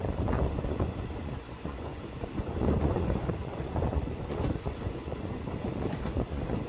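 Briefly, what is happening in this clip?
Moving train: a steady heavy rumble with a dense, irregular rattle of wheels on the track.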